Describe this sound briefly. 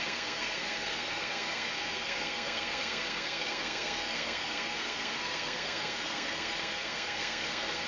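Homemade band sawmill running steadily, a constant mechanical noise with a high whine held throughout.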